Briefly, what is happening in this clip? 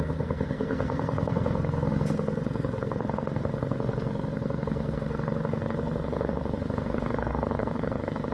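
Scania 164L 480 V8 truck engine with an open exhaust, revving and pulling away.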